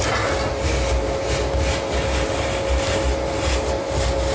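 Utility knife drawn through a cardboard box, an uneven scratchy scraping as the blade cuts out a rough shape.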